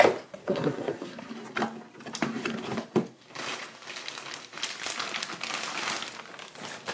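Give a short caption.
Plastic anti-static bag crinkling and rustling as a motherboard is worked out of it, with a few sharper crackles.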